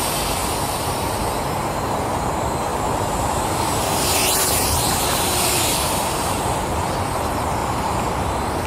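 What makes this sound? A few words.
quadcopter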